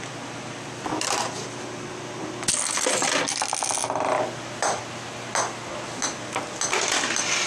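Small hard parts of a homemade Rube Goldberg chain-reaction machine clicking and clattering. A loud snap comes about two and a half seconds in, followed by a second or so of dense clatter, then single sharp knocks roughly every half second.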